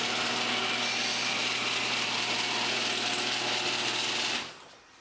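Genie garage door opener running, its motor and drive lifting the sectional door up along the ceiling rail with a steady mechanical hum, cutting off about four and a half seconds in as the door reaches the open position.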